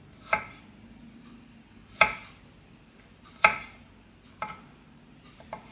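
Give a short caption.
Cuisinart paring knife cutting a garlic clove on a wooden cutting board.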